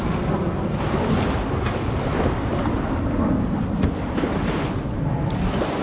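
Wind buffeting the microphone over the wash of small surf on the beach, with a few light knocks as a kayak cart is handled.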